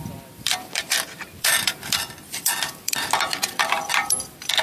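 Rifle cartridges being pressed one by one into a metal box magazine: a string of sharp metallic clicks, irregularly spaced at about two or three a second.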